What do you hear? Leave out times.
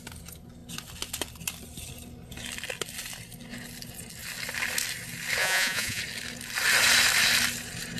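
Small clear plastic zip-lock bags crinkling and rustling as they are handled and opened.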